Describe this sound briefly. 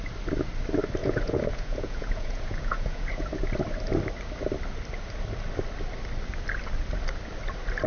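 Muffled underwater sound picked up through a camera's waterproof housing: a low rumble with bursts of water sloshing and bubbling.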